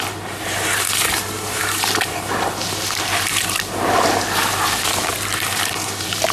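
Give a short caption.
Damp charcoal-and-sand clumps crumbled by hand into a plastic tub of water and black slurry.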